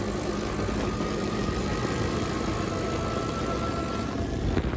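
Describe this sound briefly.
Quad bike engine running steadily while riding over a gravel track.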